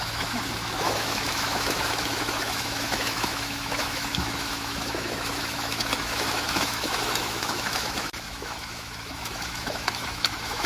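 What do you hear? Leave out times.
Water trickling and running steadily.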